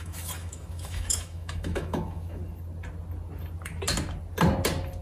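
Scattered light metallic clicks and taps of tools and hardware being handled at a car's front wheel hub and suspension knuckle, with a louder knock near the end over a low steady hum.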